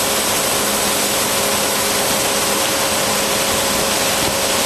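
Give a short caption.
Cessna Grand Caravan's Pratt & Whitney PT6A turboprop engine and propeller running steadily in descent, heard inside the cockpit as a loud, unchanging drone with a steady hum under rushing air noise.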